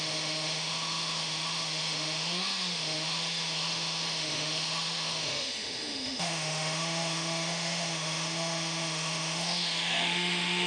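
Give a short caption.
Chainsaw running at steady high throttle, its chain shaving a log as the log spins on a lathe.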